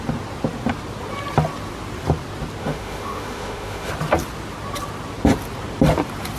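Light, scattered knocks and clicks, about eight in the space of a few seconds, from a white plastic sap bucket, its lid and the sap tubing being handled.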